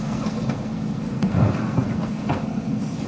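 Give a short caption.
JCB 3DX backhoe loader's diesel engine running steadily under load, with irregular clanks and scrapes as the backhoe bucket digs into a bank of earth and broken brick.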